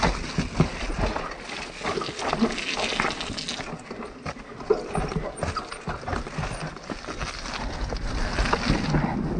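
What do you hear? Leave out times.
Propain Tyee 29-inch enduro mountain bike riding down a muddy trail: tyres rolling over wet ground with a steady stream of clicks, rattles and knocks from the bike.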